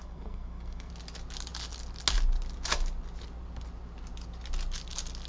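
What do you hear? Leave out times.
Foil trading-card pack wrappers being torn open and crinkled, with cards handled and tapped onto stacks in irregular sharp clicks. A steady low hum runs underneath.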